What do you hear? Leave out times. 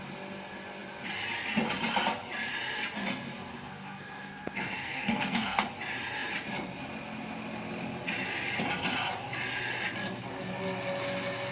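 Automatic cotton wick making machine running through its cycle.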